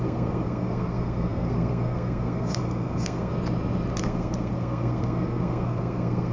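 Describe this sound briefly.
Haircutting scissors snipping through sections of wet hair held between the fingers: a scattering of faint, crisp snips.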